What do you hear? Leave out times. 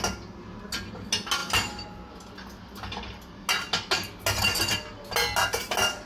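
Stainless steel pots and lids clinking and knocking against each other and the dishwasher's wire racks as they are handled.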